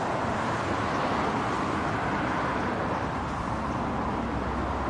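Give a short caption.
Steady road traffic noise, cars passing with gentle swells in loudness.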